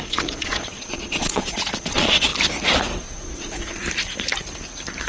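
A deer licking and chewing cat food and bird seed off the porch right at the microphone: an irregular run of short smacking and clicking sounds.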